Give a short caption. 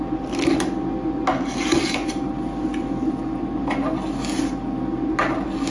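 Metal spatula scraping and spreading ice cream across a frozen steel plate, in irregular strokes with a few sharp taps, over a steady low hum.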